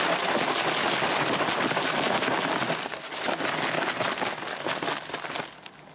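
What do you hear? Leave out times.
Plastic bottle of Bordeaux mixture (copper sulphate and lime in water) being shaken hard, the liquid sloshing against the plastic walls, to stir up the settled sediment before use.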